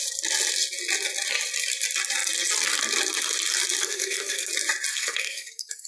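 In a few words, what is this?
packaging rustle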